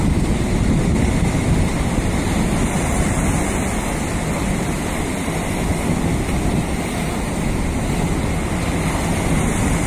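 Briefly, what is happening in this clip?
Sea noise heard from aboard a moving boat: water rushing and waves splashing past the hull, with wind on the microphone.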